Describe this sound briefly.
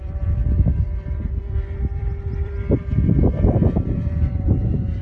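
Super Tigre G90 two-stroke glow engine of an RC aerobatic model plane, fitted with a tuned pipe, droning steadily overhead with its pitch drifting up and down as the plane flies its manoeuvres.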